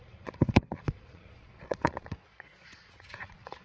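Handling noise from bedsheets gathered against the phone: two clusters of sharp clicks and knocks, about half a second in and again about two seconds in, then a few lighter ticks and cloth rustle.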